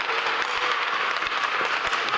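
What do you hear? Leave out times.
Sustained applause in an ice rink: many sharp claps over a continuous rush.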